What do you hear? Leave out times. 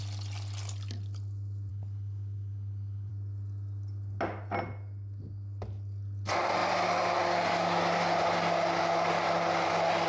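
Braun hand blender running in a wet mash of boiled lemons, vinegar and salt, in two runs.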